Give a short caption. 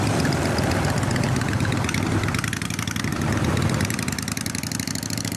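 Motorcycle engine running as it rides through traffic, its note rising and falling several times with the throttle, over steady wind and road noise.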